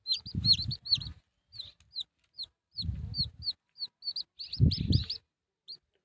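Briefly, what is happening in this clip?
Several junglefowl chicks peeping: quick runs of short, high calls that each slide downward, broken by a few short pauses.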